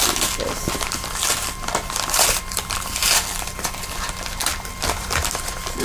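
A padded mailing envelope crinkling and rustling in the hands as it is being opened, with irregular sharp crackles throughout.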